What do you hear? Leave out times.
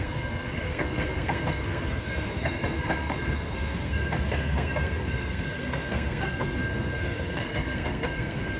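A freight train's wagons rolling steadily past close by: a low rumble with rapid clickety-clack of the wheels over rail joints and thin, steady high tones from the wheels.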